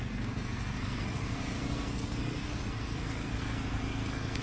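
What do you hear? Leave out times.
CF Moto 520L ATV's single-cylinder four-stroke engine running.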